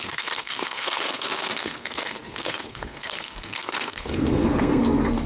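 Wrapper of a 1987 Topps jumbo baseball card pack crinkling and tearing as it is opened by hand, in quick crackles. For the last second and a half the crackles give way to a steadier, lower rustle.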